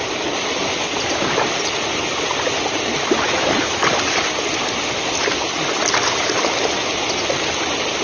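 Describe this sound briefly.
Steady rush of splashing water from a pond aerator, with a few short clicks and knocks scattered through it.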